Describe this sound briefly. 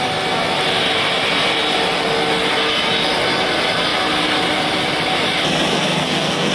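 Military vehicle's engine and machinery running steadily.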